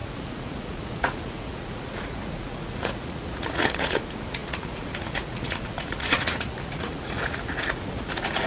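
Clear plastic packaging bag crinkling and rustling in the hands in irregular bursts, with a few sharp clicks, as the headphones are pulled out of it, over a steady background hiss.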